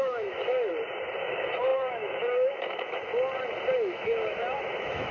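A distant amateur radio station's voice received on 40-metre single sideband through a Xiegu G90 transceiver's speaker, thin and narrow-sounding over a steady hiss of band noise. It is a weak contact the operator calls a struggle to copy.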